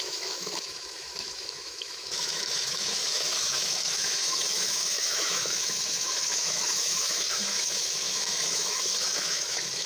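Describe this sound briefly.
Chicken pieces sizzling in a pot of hot ghee and tomato masala as they are stirred.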